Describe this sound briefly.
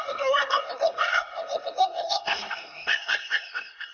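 Human voice sounds, high and wavering, mixed with laughter, in two main spells with silent gaps before and after.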